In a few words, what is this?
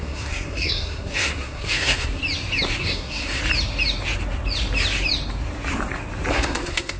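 bird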